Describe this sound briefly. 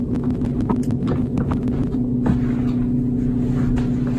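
Small clicks and scraping of a screwdriver and hand on the plastic valve and retainer ring of a Suncast Aquawinder hose reel motor.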